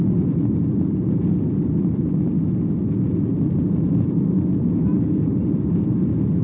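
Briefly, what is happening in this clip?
Steady low drone inside the cabin of a Boeing 737-800 climbing after takeoff: its CFM56-7B turbofan engines and the rush of air past the fuselage, with the deep rumble strongest and no change in level.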